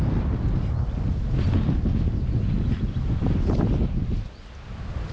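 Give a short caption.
Wind buffeting the microphone.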